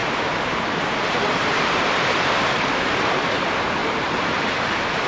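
Small waves washing in the shallows, a steady rushing noise that neither swells nor breaks off.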